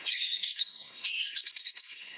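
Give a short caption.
White-rumped shama (murai batu) singing.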